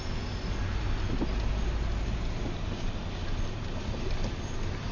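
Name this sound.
vehicle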